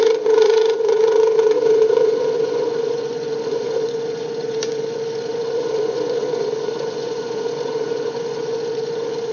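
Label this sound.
metal lathe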